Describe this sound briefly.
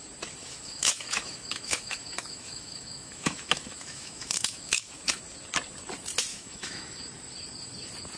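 Steady high chirring of crickets.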